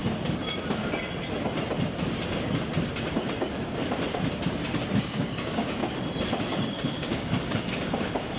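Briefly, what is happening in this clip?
A JR Freight container train hauled by an ED76 electric locomotive rolling past at a steady pace: a continuous rumble of the wagons with repeated clacks from the wheels on the rails.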